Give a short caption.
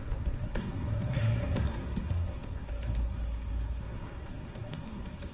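Typing on a computer keyboard, keys clicking irregularly over a low steady hum.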